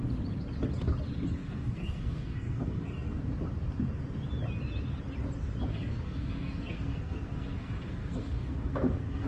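Small birds chirping now and then over a steady low rumble of wind and water around a boat, with a light knock near the end.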